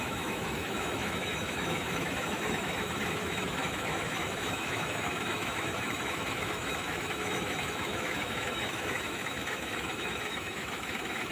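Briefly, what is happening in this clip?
Karl Mayer warp knitting machine running at speed as it knits net fabric: a loud, steady, fast mechanical clatter.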